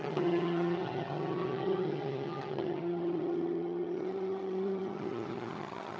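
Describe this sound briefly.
Porsche 991.2 GT3 R's naturally aspirated 4.0-litre flat-six, running a straight, unmuffled exhaust, accelerating hard through the gears: the pitch climbs steeply and drops sharply at each upshift, over several runs with a falling stretch as it lifts off between them.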